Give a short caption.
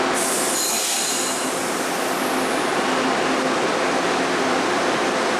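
Taiwan Railways EMU600-series electric multiple unit (EMU605) pulling out of a station, its cars rolling past with a steady rumble of wheels on rail and a steady low hum.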